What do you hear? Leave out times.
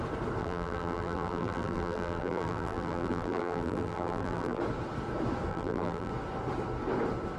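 E129-series electric multiple unit running at speed, heard from inside the front car: a steady rumble of wheels on rail with irregular clicks over rail joints, and a thin steady tone above it.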